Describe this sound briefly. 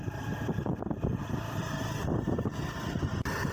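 Steady road and wind noise heard from inside a moving road vehicle, with its engine running.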